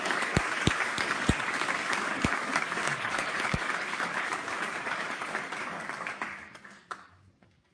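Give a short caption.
Audience applauding, with a few close low knocks among the clapping.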